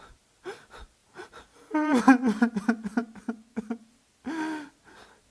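A young man sobbing: short gasping breaths and sniffles, with a longer wavering, pulsing cry about two seconds in and a shorter one about a second later.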